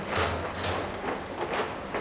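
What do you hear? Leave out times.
Hard plastic chocolate moulds clattering as they are handled and stacked.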